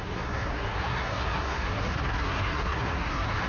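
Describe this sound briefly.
Valtra tractor's diesel engine running steadily under load as it pulls a five-furrow reversible plough through the soil, with a broad steady hiss over it.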